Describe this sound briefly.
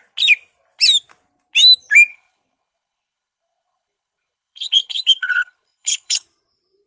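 Male greater green leafbird (cucak ijo) singing loudly in quick bursts of varied chirps, trills and whistles.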